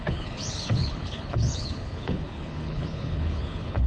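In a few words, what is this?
birds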